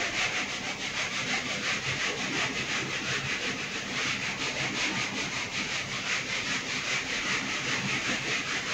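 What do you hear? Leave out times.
Whiteboard duster rubbing back and forth across a whiteboard, erasing marker writing.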